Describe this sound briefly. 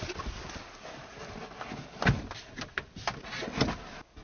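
Camping gear being handled and set up on a turf-covered floor: a string of light clicks, knocks and rustles from a folding metal frame and table gear being moved and placed, with a few sharper knocks scattered through.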